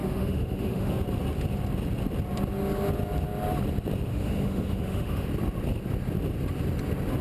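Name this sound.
race car engine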